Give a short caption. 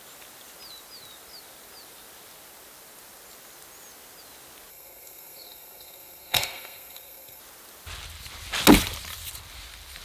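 Axe chopping into a dead, weathered log.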